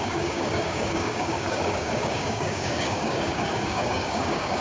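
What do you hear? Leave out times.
Passenger train passing close by.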